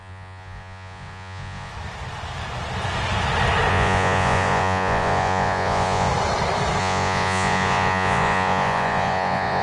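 Train hauled by a class 37 diesel locomotive with its English Electric engine, pulling HST coaches past at speed. The sound builds over the first four seconds as the train approaches, then holds as a loud, steady rush of the coaches rolling by, with a faint steady whine above it.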